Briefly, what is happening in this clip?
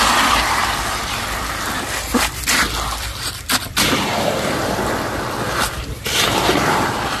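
Wet concrete being raked and worked with a hoe.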